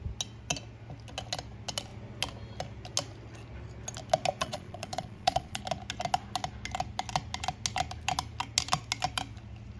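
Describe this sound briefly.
Kitchen sounds: dishes and utensils clinking and tapping.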